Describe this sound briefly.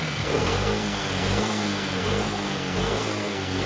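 Yamaha X-Max 250 scooter's single-cylinder four-stroke engine running, its throttle blipped again and again so the revs rise and fall in quick succession.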